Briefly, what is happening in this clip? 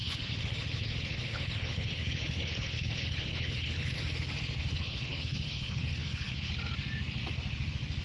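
A small engine idling steadily with an even low pulse, under a steady high hiss.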